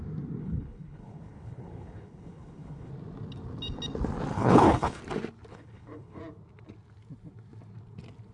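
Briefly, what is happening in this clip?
Cyrusher Ovia fat-tyre electric bike being ridden on a gravel lane. The first part is heard from the roadside.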